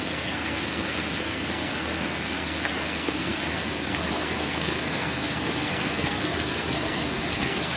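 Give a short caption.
Spring water trickling and splashing down mossy rocks into a stream, with water dripping steadily from an overhanging bank.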